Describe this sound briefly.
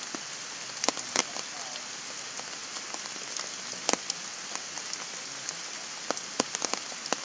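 Heavy rain falling in a steady hiss, with many sharp drops ticking close by at irregular moments.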